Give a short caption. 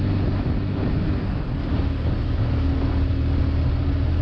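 Motorcycle engine running steadily while under way on the road, with a continuous low hum.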